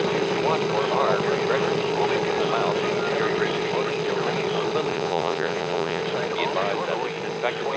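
Broadcast interference: a steady, wavering hum over hiss, with broken, garbled voice-like sounds scattered through it.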